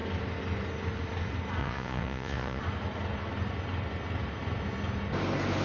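Diesel engine of a C3 concrete mixer pump running steadily under load while it pumps concrete up the delivery pipe, a continuous low drone with mechanical noise on top. The sound gets a little louder and harsher near the end.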